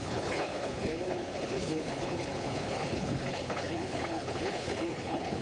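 Steady running noise heard inside the cabin of the KiHa 205 diesel railcar as it travels, with a few wheel clicks over rail joints.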